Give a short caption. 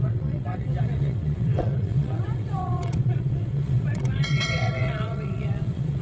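Steady low rumble of a car cabin driving on a wet road in heavy rain.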